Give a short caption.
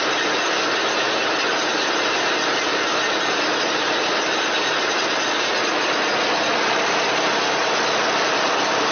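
Niva SK-5 combine harvester running while harvesting wheat: its engine and threshing machinery make a steady mechanical noise.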